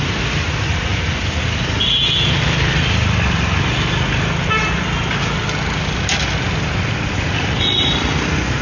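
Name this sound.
traffic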